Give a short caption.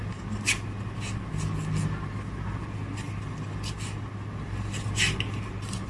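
Match Attax football trading cards being handled and sorted by hand: scattered short rustles and flicks of card against card, over a steady low hum.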